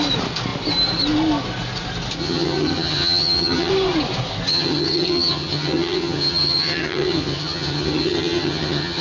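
Domestic pigeon cooing softly: a steady run of short, low coos, each rising then falling in pitch, a little under one a second.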